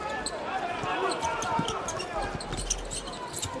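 Indoor handball game sound in a large arena: many voices shouting and calling at once, with sharp smacks of the handball bouncing on the court floor scattered throughout.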